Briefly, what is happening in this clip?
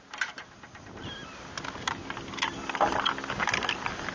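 Light clinks and rattles of gear being handled in a small metal boat: two single clicks early.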